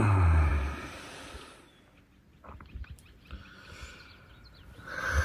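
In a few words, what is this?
human breathing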